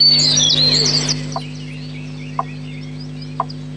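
Birds chirping and twittering, loudest in the first second or so and then fainter. A short, lower note repeats about once a second, over a steady low hum.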